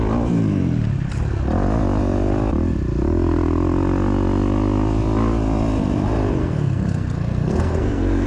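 Dirt bike engine revving under hard riding. Its pitch drops and climbs back several times as the throttle is rolled off and on again.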